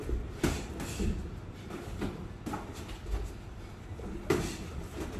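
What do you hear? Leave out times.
Boxing gloves landing punches during sparring: irregular sharp thuds.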